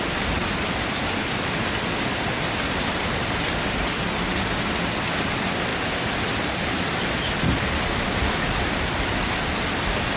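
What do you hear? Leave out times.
Steady rain falling on standing water and a wet concrete ledge: a continuous even hiss, with a few louder single drops here and there.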